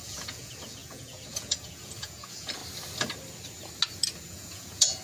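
Scattered light metallic clicks and ticks of a wrench working a brake caliper bolt behind the front hub, over a low steady background hum.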